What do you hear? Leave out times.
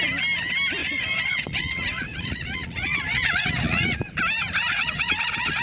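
A large flock of laughing gulls calling all at once, a dense, unbroken chatter of many short, arched cries overlapping one another.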